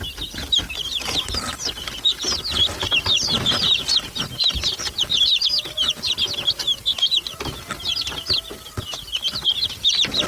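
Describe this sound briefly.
A brood of Rhode Island Red chicks peeping without pause, many short, high, downward cheeps overlapping one another, with scattered knocks among them.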